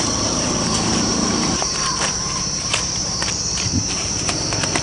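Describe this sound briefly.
A steady high-pitched chorus of farmed crickets (jangkrik) chirping, over the crinkling of a plastic bag and the knocking of cardboard egg trays being handled.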